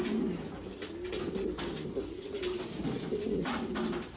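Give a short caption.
Pouter pigeons cooing, crops puffed up: a low coo repeated in several phrases, one after another.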